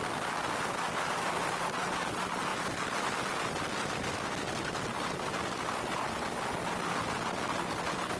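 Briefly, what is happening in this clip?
Steady wind rush over the microphone of a BMW R nineT ridden at speed, with the motorcycle's boxer-twin engine running underneath, its note shifting slightly through the bends.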